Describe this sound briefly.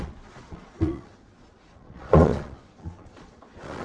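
Quartz countertop slab being set down and shifted into place on base cabinets: a handful of dull knocks and thuds.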